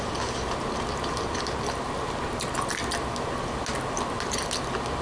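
Soft wet mouth and skewer sounds of eating saucy tteokbokki rice cakes: a few sparse faint clicks and ticks over a steady low hum.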